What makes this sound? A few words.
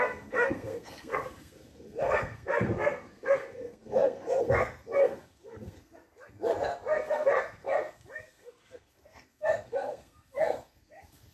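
dog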